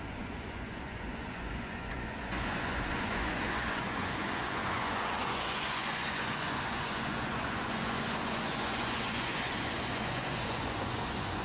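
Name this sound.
bus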